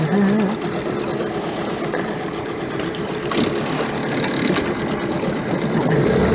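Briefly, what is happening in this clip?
Small outboard motor running steadily.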